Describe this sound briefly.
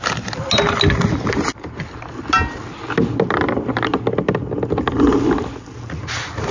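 Handling noises on a plastic fishing kayak as a smallmouth bass is unhooked and released: scattered clicks and knocks.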